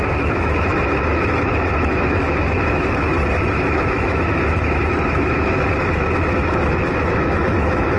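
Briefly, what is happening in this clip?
Steady wind rush buffeting a bike-mounted action camera's microphone, mixed with road-bike tyre noise on asphalt, at racing speed of about 40–55 km/h in a pack. A constant whistling tone runs through the noise.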